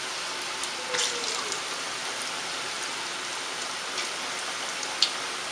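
Cabbage and onion bondas deep-frying in hot oil on a low flame: a steady sizzle with a few sharp pops, one about a second in and two near the end.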